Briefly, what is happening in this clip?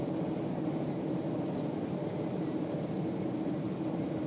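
A Jaguar driving at a steady speed: a continuous engine drone with road and tyre noise.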